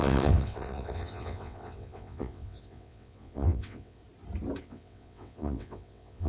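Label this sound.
washing machine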